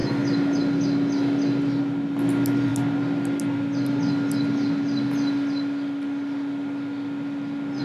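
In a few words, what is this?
bird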